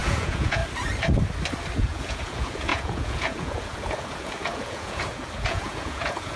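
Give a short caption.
Wind buffeting the microphone over the rush and splash of water along the hulls of a Farrier 720 trimaran sailing at about six knots, rising and falling unevenly.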